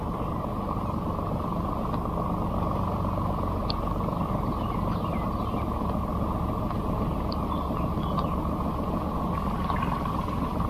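A skiff's outboard motor running steadily at low speed, pushing the boat slowly up a narrow creek.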